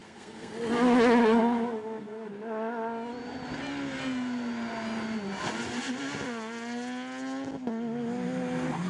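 Rally car engines running hard on a special stage. A Suzuki Swift rally car passes close about a second in at full throttle, the loudest moment. After that, further cars rev and change up through the gears, the engine note rising and dropping several times.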